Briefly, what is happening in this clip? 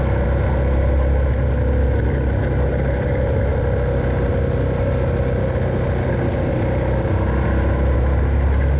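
BMW R1200GS's air-and-liquid-cooled boxer twin engine running under way, with road and wind noise.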